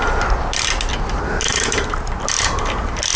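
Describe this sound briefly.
Socket ratchet wrench worked back and forth to tighten a bolt on a motorcycle front fork.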